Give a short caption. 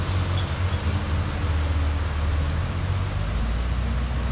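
Dump truck's diesel engine running with a wavering whine.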